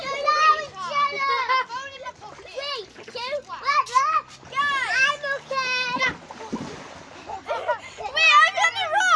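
Children shrieking and shouting in high, sliding voices while playing in a paddling pool, with water splashing about two-thirds of the way through.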